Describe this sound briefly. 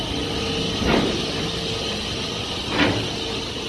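Steady machinery hum in a cruise ship's Azipod propulsion room.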